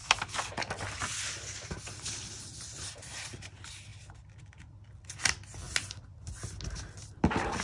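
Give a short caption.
Sheets of patterned craft paper rustling and sliding over a cutting mat as they are shuffled, folded and pressed flat, in bouts with quieter pauses between.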